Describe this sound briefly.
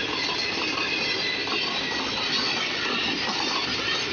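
An express passenger train passing close by.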